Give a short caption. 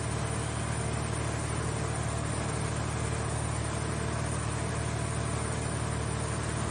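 Gasoline engine of a mobile car-scrap baler running steadily as it drives the hydraulic grab and press.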